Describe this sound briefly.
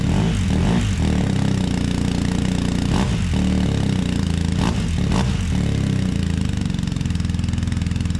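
BMW R1250GS Adventure's boxer twin idling steadily through a GRmoto slip-on exhaust.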